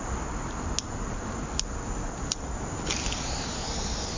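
Steady, high-pitched insect chorus, broken by three very short dips in its first half. About two and a half seconds in, a soft spray hiss from a garden-hose mist nozzle starts under it.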